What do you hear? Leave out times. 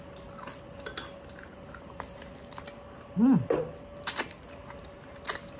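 Close-up eating sounds: crispy pata (deep-fried pork knuckle) being torn by hand and chewed, with crunching and crackling of the fried skin.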